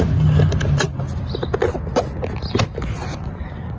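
The plastic lens and housing of a Mazda 6 door courtesy light being handled and pressed back into the door trim, giving a series of sharp plastic clicks and snaps. The loudest snap comes about a second in.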